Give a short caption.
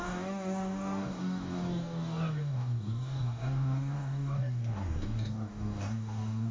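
Peugeot 306 Group A rally car's four-cylinder engine heard from inside the cabin, revving up and dropping away again and again as the car accelerates, changes gear and slows for corners on a rally stage.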